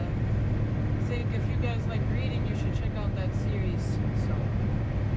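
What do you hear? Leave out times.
Tractor-trailer diesel engine and road noise droning steadily inside the cab at highway cruising speed, with a quieter voice in the background.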